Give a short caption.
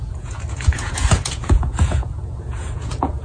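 A puppy chewing and worrying a boot on a hard floor.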